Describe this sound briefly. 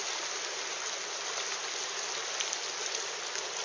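Shallow, rocky river running fast over stones in small rapids: a steady rushing of water, with a few brief clicks late on.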